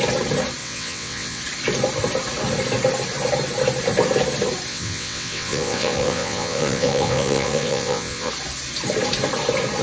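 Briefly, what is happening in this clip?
Bathroom sink tap running.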